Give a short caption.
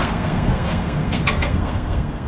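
Steady low rumble of wind and road noise on the microphone while cycling.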